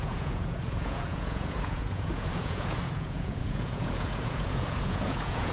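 Wind buffeting the microphone over a steady wash of surf on a beach.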